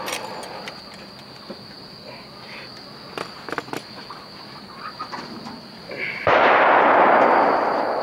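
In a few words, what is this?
steel trap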